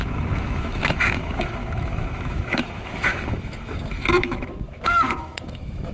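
Bicycle rolling over sandy, gravelly ground, with low tyre and wind rumble and scattered clicks and rattles from the bike. About five seconds in there is a short squeak, and the rumble then drops away as the bike comes to a stop.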